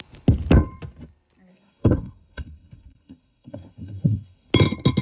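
Handling sounds on a table: a series of knocks and thunks as a plastic mayonnaise squeeze bottle and other things are picked up and set down, with a quick cluster of knocks near the end.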